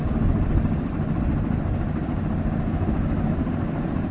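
A steady low rumble in the background, with faint light clicks of a spoon stirring thick gram-flour batter in a bowl during the first couple of seconds.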